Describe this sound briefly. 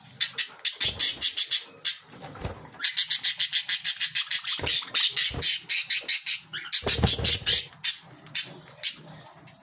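Budgerigars chattering and warbling: fast runs of clicks and squeaky chirps.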